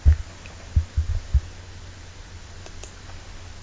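Low steady hum with several dull low thumps in the first two seconds and a couple of faint clicks near the end.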